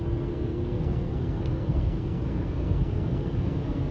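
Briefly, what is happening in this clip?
BMW turbodiesel car accelerating hard from a standstill, the engine note climbing and dropping back at each upshift.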